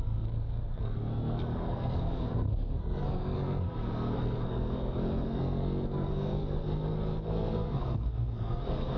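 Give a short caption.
BMW F90 M5's twin-turbo 4.4-litre V8 under hard acceleration, its pitch climbing through the revs in several long pulls. Brief breaks come where it changes gear.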